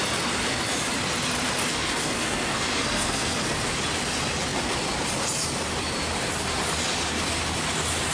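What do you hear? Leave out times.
Loaded autorack freight cars rolling past, a steady, continuous noise of steel wheels running on the rails.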